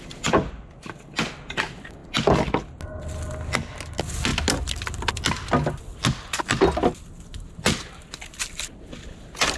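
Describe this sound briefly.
Dry dead branches and sticks snapping as they are broken for firewood, by hand and underfoot: a string of sharp cracks at irregular intervals.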